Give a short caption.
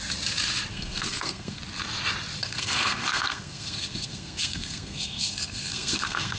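Dry red dirt blocks crushed and crumbled in bare hands, with gritty crunches, scattered crackling grains and the soft hiss of powdery soil pouring down.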